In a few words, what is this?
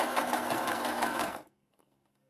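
sewing machine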